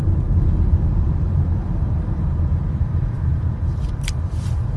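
Steady low rumble of a car heard from inside its cabin. A couple of short faint rustles come about four seconds in.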